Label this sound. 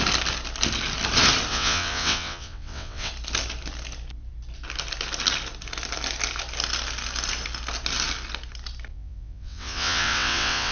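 LEGO bricks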